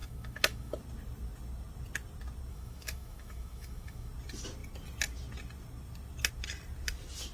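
Irregular small clicks and crackles as leftover black foam adhesive is peeled by hand off the inside of a MacBook Pro's metal case, over a low steady hum.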